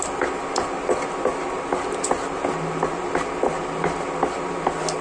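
Wooden spatula tapping and scraping against a nonstick frying pan while stirring butter into chocolate syrup, a quick run of light knocks about three a second.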